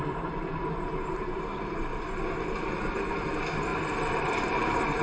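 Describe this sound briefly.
Diesel farm tractor fitted with a front snow blade, its engine running steadily and growing louder as it approaches.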